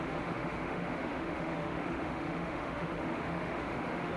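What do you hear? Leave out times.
A small passenger ferry's engines running steadily with a low hum, under the rush of water along the hull and wind on deck.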